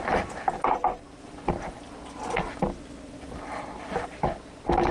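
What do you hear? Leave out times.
Scattered knocks and clatters of things being handled in a kitchen.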